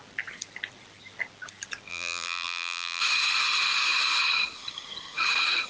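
Vaping on a rebuildable dripping atomiser with a freshly built coil of about 0.2 ohm: a few light clicks, then a steady whistling hiss of air drawn through the atomiser for about two and a half seconds, and a second short pull about five seconds in.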